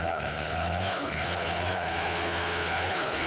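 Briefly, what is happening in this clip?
Stihl MS070 two-stroke chainsaw ripping lengthwise through a coconut log. The engine runs loud under load.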